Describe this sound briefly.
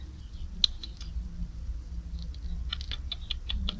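Scattered small clicks and crackles.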